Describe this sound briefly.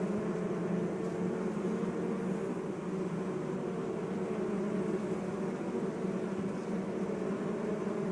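Steady hum of a honeybee colony buzzing on its combs inside the hive, a dense low drone with a wavering pitch.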